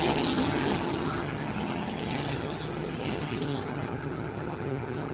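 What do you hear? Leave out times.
A pack of NASCAR Pinty's Series stock cars' V8 engines running together at speed.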